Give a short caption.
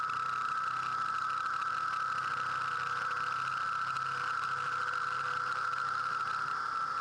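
Motorcycle engine running steadily while riding, a low engine note under a steady whine, the engine note shifting slightly a few times.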